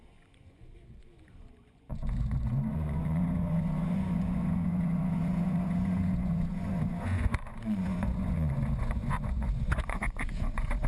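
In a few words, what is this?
jet ski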